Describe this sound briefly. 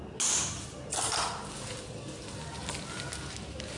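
Plastic basket-weaving strips being handled, with two sharp snaps.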